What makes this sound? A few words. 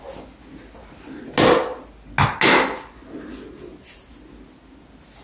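knock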